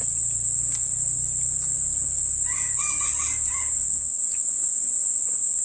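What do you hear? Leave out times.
Steady high-pitched insect drone from the surrounding forest.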